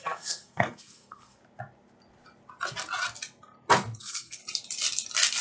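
A trading-card box being handled and its foil pack crinkled and rustled, with two sharp taps, about a second in and about four seconds in.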